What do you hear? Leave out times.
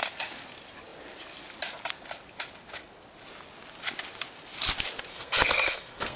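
Airsoft rifle shots: scattered single pops.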